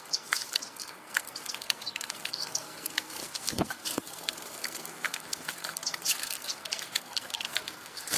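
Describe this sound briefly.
A flock of house sparrows chirping as they feed at a seed tray, with a few sudden wing flutters.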